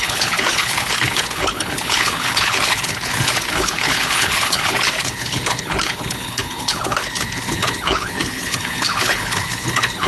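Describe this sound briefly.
Dillon Super 1050 progressive reloading press, automated by an AmmoBot, loading 9mm Luger: a dense metallic clatter and clinking of brass cases and the working press.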